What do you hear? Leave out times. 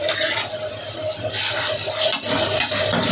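Onion paste and green chillies sizzling in hot oil in a metal kadhai while a metal ladle stirs them, scraping and clicking against the pan a few times.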